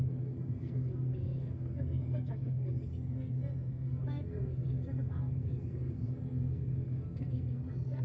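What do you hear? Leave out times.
ATR-72's Pratt & Whitney PW127 turboprop engine running at low power while the plane moves on the ground, a steady low drone with a propeller hum, heard from inside the cabin. People's voices are heard over it.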